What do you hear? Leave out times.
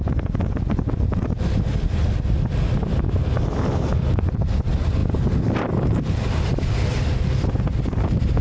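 Loud, steady wind rush buffeting the microphone of a moving motorbike, with the hiss of tyres on a rain-wet road mixed in.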